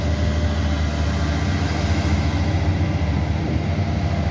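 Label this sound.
tractor engine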